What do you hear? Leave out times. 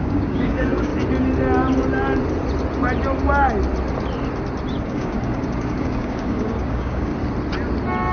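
City street ambience: steady traffic noise with people talking in the background.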